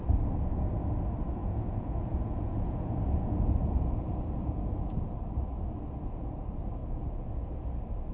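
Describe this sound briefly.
Truck driving on a road, heard from inside the cab: a steady low rumble of engine and tyre noise.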